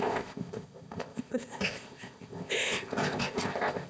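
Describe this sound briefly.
A corgi close to the microphone makes short, irregular grumbles, whines and snuffles, a few of them loud.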